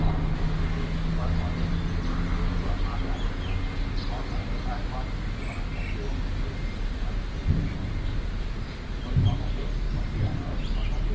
泉州厝公園, Houli Dist., Taichung City - small Park
small Park, traffic sound, A group of workers sleep in the park, Birds sound, Binaural recordings, Sony PCM D100+ Soundman OKM II
Taichung City, Taiwan, 19 September 2017, ~13:00